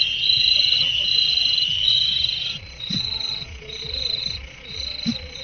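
Night chorus of short, buzzy, high trills repeating about every two-thirds of a second, over a steady high whine that stops about halfway through. A couple of soft low thumps come in the second half.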